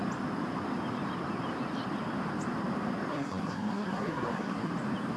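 Steady low outdoor rumble with scattered faint high chirps and a thin high steady tone over it.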